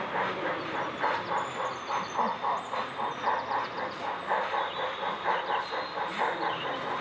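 Steam-locomotive chuffing with an even beat of about four to five chuffs a second, from a sound-fitted model steam locomotive running with a goods train.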